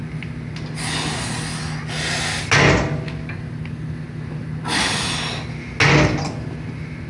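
Two loud metallic clanks with a short ringing decay, about three seconds apart: the weight plates of a Nautilus gym machine's stack banging down during a set. A hard, breathy exhale comes before each clank, over a steady low hum.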